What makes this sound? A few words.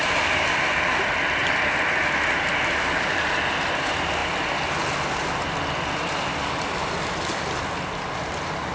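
jet engine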